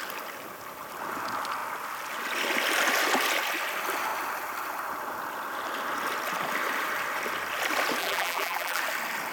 Cape Kujskij-sea pebbles, White Sea, Russia - Cape Kujskij-sea pebbles
Cape Kujskij-sea pebbles.
Мыс Куйский, шум моря, мелкая галька.